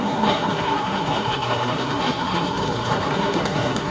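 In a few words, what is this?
power tools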